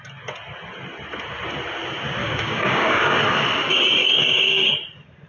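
Machine noise grows steadily louder for about five seconds, then cuts off suddenly, with a couple of light clicks along the way.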